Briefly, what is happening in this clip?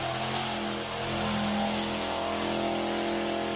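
Engine of a lifted mud-bog pickup held at high revs as the truck churns through a deep mud pit, tyres spinning and throwing mud.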